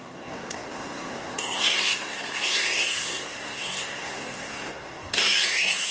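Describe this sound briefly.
A micro RC car's small electric motor and gears whining in repeated short bursts, rising and falling in pitch as it speeds up and brakes. Its tyres scrub on the concrete floor in between.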